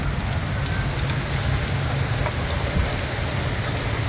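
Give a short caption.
Steady rain falling and splashing on hard surfaces, with scattered sharp drop hits.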